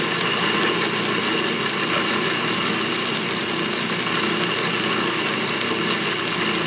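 Atlas metal lathe running at a steady speed, its motor and belt drive giving a steady hum with a thin whine over it, while a boring bar cuts inside the spinning workpiece.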